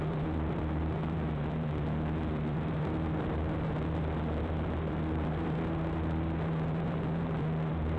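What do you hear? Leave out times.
A radio-controlled model airplane's motor and propeller, recorded loud and close on board, with rushing air noise.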